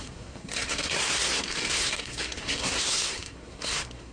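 Parchment paper rustling and crinkling as it is pulled off a freshly baked loaf of bread, in uneven swells that are loudest about three seconds in.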